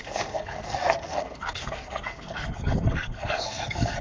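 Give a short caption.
A bulldog panting as it rides a skateboard, with the board's wheels rolling and clicking over rough asphalt.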